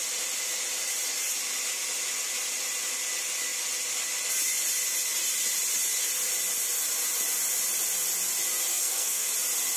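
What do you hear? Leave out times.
Sawmill band saw running and ripping a long, thin wooden plank: a loud, steady, hissing cut with a thin steady whine. The sound shifts slightly in level a couple of times as the plank is fed through.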